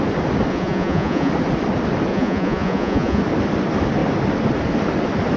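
Headwater mountain stream rushing over rocks: a steady, even wash of flowing water.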